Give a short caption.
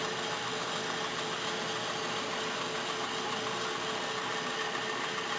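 Bandsaw running and its blade cutting through a wooden block: a steady motor tone under the cutting noise.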